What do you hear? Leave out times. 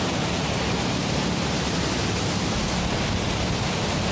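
Strong wind blowing through the trees and buffeting the microphone: a loud, steady rushing noise.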